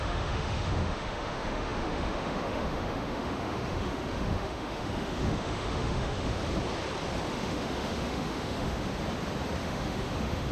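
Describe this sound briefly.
Muddy floodwater rushing fast down a concrete inflow channel in flood: a steady, loud, churning wash of water.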